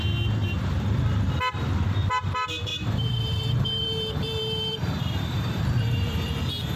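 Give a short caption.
Auto-rickshaw engine running in city traffic, heard from inside the cab, with other vehicles' horns honking.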